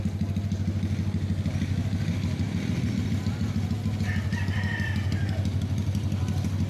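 An engine idling with a steady low throb, and a rooster crowing once about four and a half seconds in.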